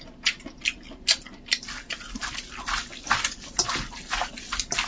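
Hands mixing and squeezing seasoned, blanched butterbur greens in a stainless-steel bowl: soft, wet squishes and little clicks, irregular and a few a second.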